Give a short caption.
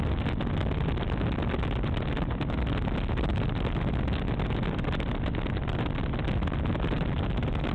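Riding motorcycle at cruising speed: steady wind rushing over the microphone mixed with the drone of the engine and the road.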